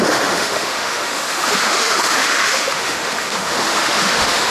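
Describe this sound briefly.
Small sea waves washing against shoreline rocks.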